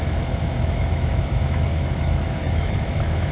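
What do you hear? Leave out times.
Steady wind rumble on a kayak-mounted camera's microphone, heavy in the lows, with no distinct events.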